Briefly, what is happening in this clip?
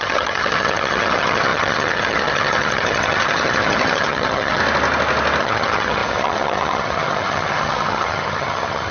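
Engines of vintage excavators at work, a Weserhütte Pionier cable-operated shovel loading its bucket beside a hydraulic excavator, running steadily.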